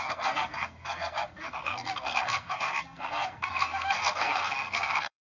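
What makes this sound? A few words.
flamingo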